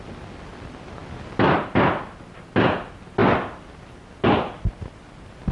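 Five gunshots in quick, uneven succession, each a sharp crack with a short echoing tail, followed by a couple of faint knocks.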